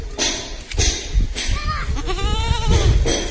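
Goat hand-milked into a steel cup: short hissing squirts of milk hitting the metal, about two a second. About one and a half seconds in, a goat bleats once, a wavering call lasting just over a second.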